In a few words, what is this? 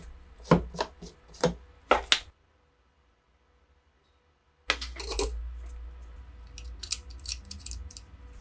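metal file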